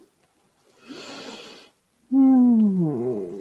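A breath in, then a drawn-out spoken "All…" from a person's voice, sliding down in pitch for about a second and a half.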